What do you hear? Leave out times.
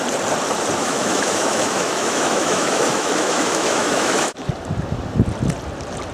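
Steady rush of a river's flowing, rippling water.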